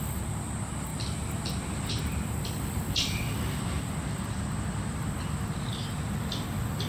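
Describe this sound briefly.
Steady low rush of wind and flowing river water.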